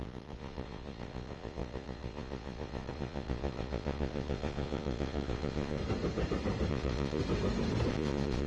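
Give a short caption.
BR Standard Class 4MT 2-6-4 tank steam locomotive approaching on the line.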